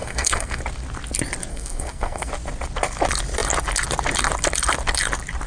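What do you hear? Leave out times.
Close-miked chewing, biting and crunching as a person eats saucy rice paper dumplings and noodles: many short, irregular crunches and mouth clicks throughout.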